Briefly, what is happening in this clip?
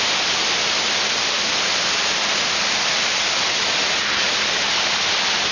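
Quadcopter's electric motors and propellers heard from the onboard camera.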